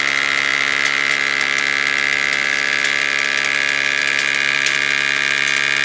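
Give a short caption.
18-inch Woodmaster planer-molder running with profile knives, feeding a curved blank slowly through its cutter head: a steady machine hum.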